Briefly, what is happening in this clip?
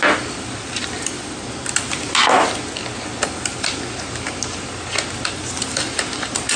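Small handling clicks and taps from disassembling a MacBook Pro: a screwdriver set down on a wooden table and fingers working the logic board loose in its aluminium case.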